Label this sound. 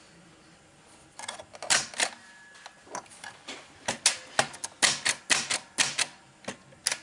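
typewriter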